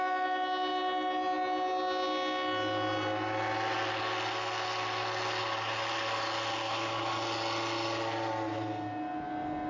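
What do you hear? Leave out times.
Many ships' horns and whistles sounding together in long, overlapping blasts: a harbour horn concert saluting a newly christened cruise ship.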